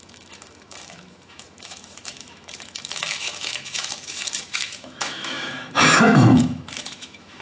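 Thin foil wrapper being peeled off a Kinder Surprise chocolate egg, crinkling, with a louder burst of crinkling about six seconds in.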